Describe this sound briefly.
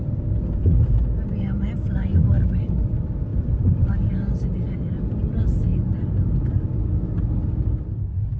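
Road and engine noise inside a moving car's cabin.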